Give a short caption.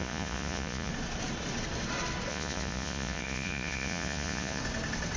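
Street traffic at a bus stand: idling bus and auto-rickshaw engines make a steady low rumble.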